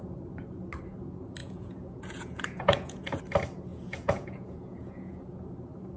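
Scattered light clicks and taps of dishes being handled at a breakfast table, a quick cluster of them about halfway through.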